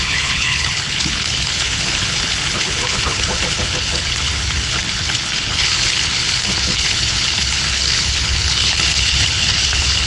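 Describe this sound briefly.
Cubes of pork belly and sliced red onions sizzling in hot oil in a frying pan.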